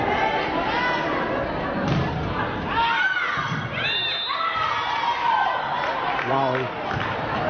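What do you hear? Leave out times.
Volleyball game sound in a gym: players and spectators calling and shouting over one another, with the thuds of the ball being hit.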